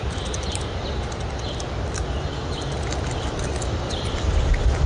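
Gray squirrel gnawing and chewing a walnut held in its paws: faint, scattered crunching clicks. A low rumble builds near the end.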